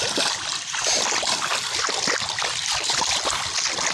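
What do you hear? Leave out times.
Shallow muddy water sloshing and splashing as a man wades through it and hauls a wet cast net out of the water, an irregular run of swishes and drips.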